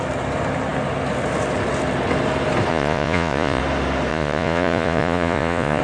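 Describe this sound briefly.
Bobcat E42 mini excavator's diesel engine running steadily while the boom and bucket work loose dirt.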